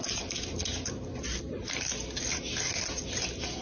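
Prehensile-tailed porcupine gnawing kernels off a corn cob: crisp, irregular crunching clicks, a few a second, with a short pause about one and a half seconds in.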